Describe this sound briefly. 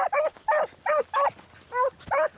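Pack of beagles baying as they run a rabbit's track.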